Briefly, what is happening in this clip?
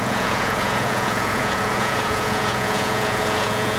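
Motorboat engine running steadily, with wind noise on the microphone.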